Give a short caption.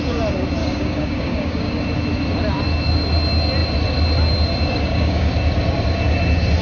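Train running with a steady low rumble.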